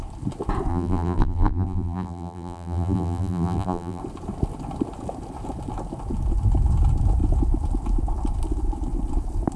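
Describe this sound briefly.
Underwater sea-floor ambience: a steady low rumble filled with dense, fine crackling and clicking of small rocks rolling across the sea floor as the current and tide move them, growing louder and softer by turns.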